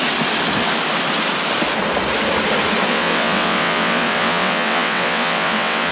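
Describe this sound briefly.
Waterfall cascading down stepped rock ledges: a steady rush of falling, splashing water.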